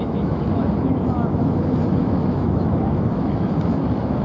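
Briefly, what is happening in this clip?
Steady low outdoor rumble of engines.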